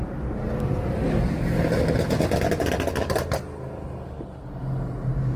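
A car engine revving hard with a rapid stuttering run of pulses, which drops away at about three and a half seconds in. A deep engine keeps running underneath and picks up again near the end.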